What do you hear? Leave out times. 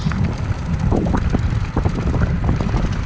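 Mountain bike rolling fast downhill over a bumpy brick-paved trail: tyres rumbling, with frequent rattles and clacks from the bike over the bumps, and wind buffeting the camera's microphone.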